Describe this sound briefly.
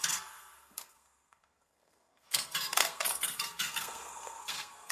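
Motor-driven kinetic sculpture of upcycled bandsaw blades clattering in rapid runs of sharp metallic strikes, set off by its movement sensor as people approach. The strikes come in bursts.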